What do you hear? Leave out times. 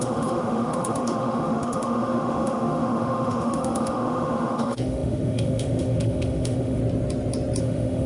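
Light clicks and taps of small steel parts being handled and fitted into a lathe tailstock, over a steady background hum that carries several held tones.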